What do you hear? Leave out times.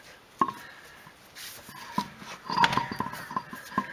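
Irregular metallic clinks and knocks, some with a short ring, from a car wheel and jack being worked to line the wheel up with the hub.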